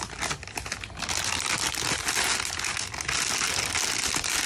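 Coloured play sand and its plastic packaging being handled in a plastic sensory bin: crinkly, gritty rustling in bursts about a second long.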